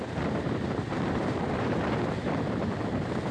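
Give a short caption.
Wind rushing over the microphone of a moving Suzuki motorcycle, with its engine running underneath at steady cruising speed.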